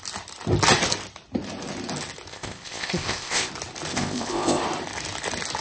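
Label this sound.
plastic bag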